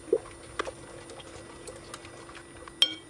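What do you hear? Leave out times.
Yeasted crepe batter sizzling and crackling in a hot pan.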